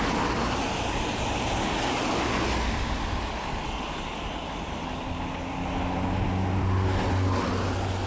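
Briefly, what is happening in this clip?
Road traffic: several motor vehicles pass one after another, each swelling and fading.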